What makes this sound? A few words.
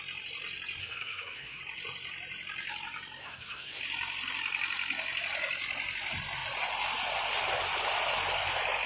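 water splashing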